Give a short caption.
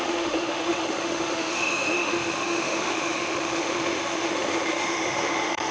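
Mini lathe running, its tool taking a turning cut along a polycarbonate bar, a steady hum under an even hiss as stringy plastic chips peel off.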